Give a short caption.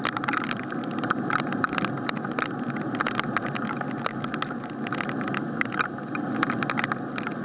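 Rain striking an action camera's sealed waterproof housing, heard muffled through the case: a dense, steady patter of drop impacts over a continuous rush.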